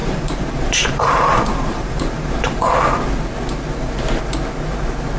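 Computer mouse clicking, about nine light clicks at uneven intervals. There are two short breathy noises near the middle.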